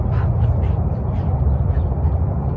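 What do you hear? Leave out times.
American Bully dog panting hard, a run of short breaths over a steady low rumble: the dog is exhausted from exercising in a weight vest.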